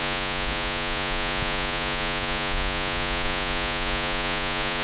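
Steady electrical mains hum with a buzz in the recording, over a faint hiss, with a few faint ticks.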